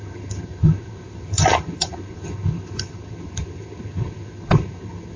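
A handful of faint, sharp, irregular clicks over quiet room tone with a low steady hum; the loudest click comes about four and a half seconds in.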